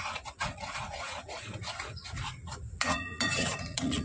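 A metal spoon scraping and stirring in a cooking pot, then several sharp metallic knocks that ring, about three seconds in, as the spoon strikes the pot or bowl.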